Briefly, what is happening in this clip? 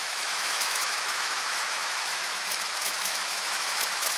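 Bicycle riding on a paved path heard from a bike-mounted camera: a steady hiss of wind and tyre noise with scattered clicks and rattles from bumps in the path.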